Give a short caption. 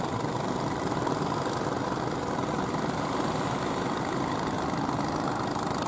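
Motors of wooden fishing boats running steadily, mixed with the wash of choppy sea.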